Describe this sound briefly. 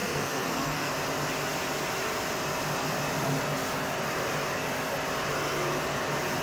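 Electric pressure washer running steadily, its pump motor humming under the loud hiss of the water jet spraying onto the aluminium fins of an air conditioner's evaporator coil.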